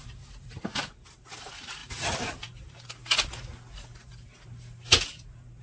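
Rustling and handling of clothes being picked up, with a few sharp knocks, the sharpest about four and a half seconds in, over a low steady hum.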